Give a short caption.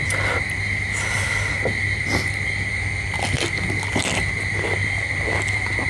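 Eating at a table: scattered small clicks and taps of balut eggshells being cracked and peeled and spoons touching plates and bowls, a few sharper than the rest. Underneath runs a steady high-pitched whine and a low hum.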